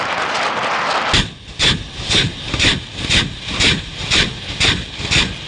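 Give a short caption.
Tornado-G multiple rocket launcher firing a salvo of 122 mm rockets. First there is a continuous roar.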